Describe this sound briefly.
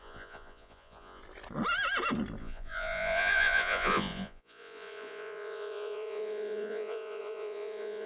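Horses neighing and whinnying a few times.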